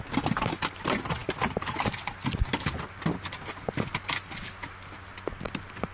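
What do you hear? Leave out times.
Knocks and thumps against the planks of a small wooden boat as a gill net is hauled aboard with a caught tilapia.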